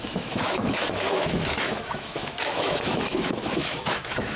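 Large cardboard box being handled, unfolded and spread flat on the floor: a dense, irregular crackling and rustling of stiff cardboard with many small knocks.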